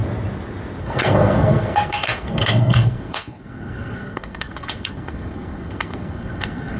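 Hard objects clicking and clattering as tools are picked through and handled: a quick run of sharp clicks over about two seconds, then a few fainter scattered ticks.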